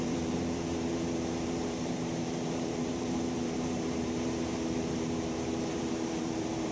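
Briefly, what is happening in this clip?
Thruster T600N microlight's engine and propeller running steadily in flight, with loud wind rush over the airframe.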